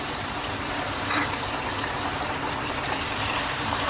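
Puris deep-frying in hot oil in a kadai, a steady sizzling and bubbling. About a second in there is one short sharp clink, from the perforated steel ladle against the pan.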